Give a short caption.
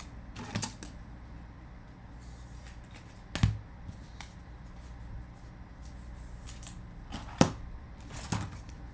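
Clear plastic trading-card holders being handled and set down.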